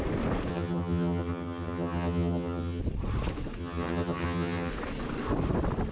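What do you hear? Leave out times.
Mountain bike descending a dirt trail at speed, heard through wind buffeting the microphone: a steady low rumble of tyres on the ground with many small knocks and rattles as the bike goes over bumps.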